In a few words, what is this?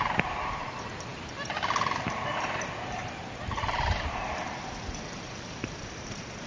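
crane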